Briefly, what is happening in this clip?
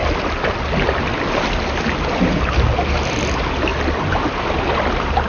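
Wind buffeting the microphone at the water's edge: a steady low rumble under a haze of wind and water noise, with scattered faint ticks.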